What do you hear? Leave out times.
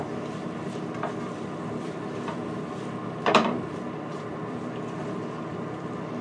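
Carrots sizzling in a skillet as they are stirred with a utensil, with a few sharp knocks of the utensil against the pan.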